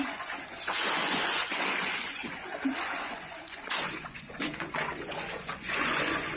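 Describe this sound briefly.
Water splashing in separate gushes as buckets are scooped full in a shallow concrete tank and tipped out over its rim.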